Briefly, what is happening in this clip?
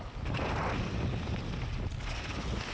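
Mountain bike descending a gravel forest track: tyres rattling and crunching over the stones with wind rushing across the action camera's microphone, a steady rumble that lulls briefly a couple of times.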